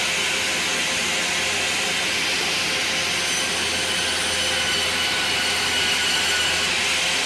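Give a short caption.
Large sawmill band saw running steadily and cutting through timber: a continuous hiss of the blade in the wood over a low, steady machine hum.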